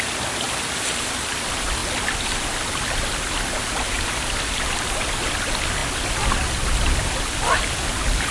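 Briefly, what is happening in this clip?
Creek water flowing steadily.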